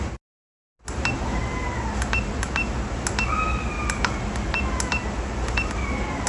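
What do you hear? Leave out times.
Keypad buttons on a FNIRSI HRM-10 battery internal-resistance tester pressed one after another, about a dozen sharp clicks, most with a short high beep from the tester as each key registers.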